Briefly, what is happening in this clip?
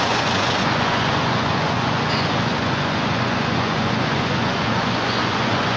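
Steady road traffic noise.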